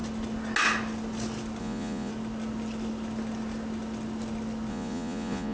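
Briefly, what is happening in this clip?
Metal kitchen tongs clinking against a glass baking dish while cabbage leaves are laid in.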